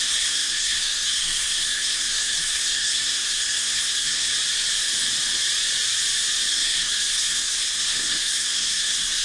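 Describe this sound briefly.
Steady, high-pitched chorus of insects droning without a break, with a few faint clicks now and then.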